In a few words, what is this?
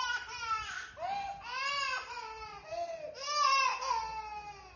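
child crying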